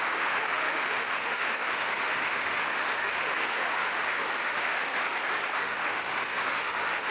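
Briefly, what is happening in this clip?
A large audience applauding steadily, with a few faint voices in it.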